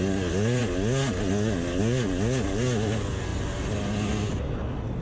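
KTM 200 XC-W two-stroke dirt bike engine riding, its revs rising and falling about twice a second for the first few seconds, then running steadier and lower near the end.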